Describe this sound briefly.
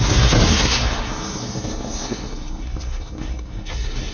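Action-film battle sound.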